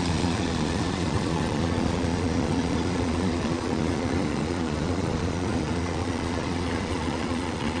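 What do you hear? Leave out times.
Combine harvester running steadily with a low engine hum while its unloading auger empties corn into a straight truck.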